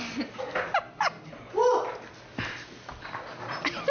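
People laughing in several short bursts, the loudest about two seconds in, at a dog chasing a laser-pointer dot.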